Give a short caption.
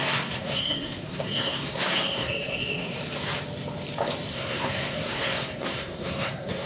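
Gloved hands tossing and squeezing chopped garlic chives in a stainless steel bowl: soft, irregular rustling and squishing.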